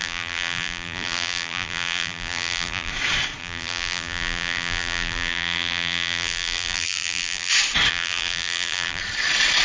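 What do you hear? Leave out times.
Skis sliding and turning on groomed snow: a run of short hissing scrapes.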